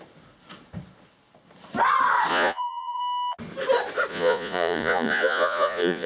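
A sudden startled shout, cut off by a censor bleep: a steady pure tone lasting about a second, covering a swear word. Agitated shouting follows in short rising and falling bursts.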